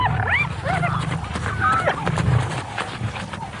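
Spotted hyenas calling in a rapid, frenzied series of short yelps that rise and fall in pitch, over a low rumble.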